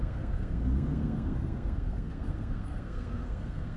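Street traffic ambience: road vehicles running with a steady low hum.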